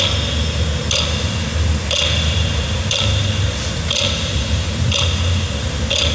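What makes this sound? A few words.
clock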